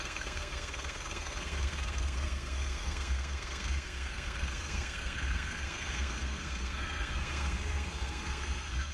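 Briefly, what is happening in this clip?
Kart engine running at racing speed under heavy wind buffeting on an onboard camera.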